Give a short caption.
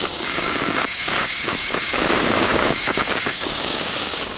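Angle grinder with a sanding disc running against a wooden knife handle, shaping it: a steady hissing grind over the motor's whine, easing and coming back as the disc lifts off and bears on the wood again.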